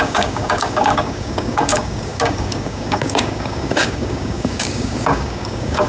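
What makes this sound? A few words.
cutting board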